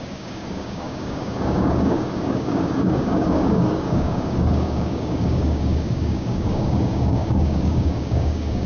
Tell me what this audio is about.
thunder noise 001
single thunder burst with light rain
thunder, field-recording, rain